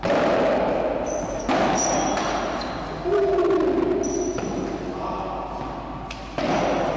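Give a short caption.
Padel ball being struck by rackets and bouncing off the court: five sharp knocks at uneven intervals, each ringing on with echo from the hall.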